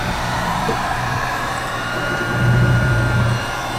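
Handheld electric heat gun running steadily, its fan blowing with a low hum, heating heat-shrink tubing over a wire joint.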